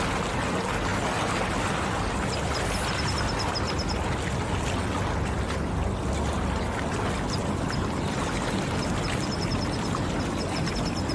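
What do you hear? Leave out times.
Lakeshore water trickling and lapping steadily at the water's edge, with a few faint, quick bird trills now and then.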